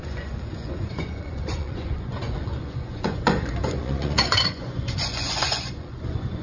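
Steel utensils and an ice-cream scoop clinking against a glass and a steel counter while a scoop of ice cream is set on a mango milkshake: several sharp clinks, with a brief hiss about five seconds in. A steady low hum runs underneath.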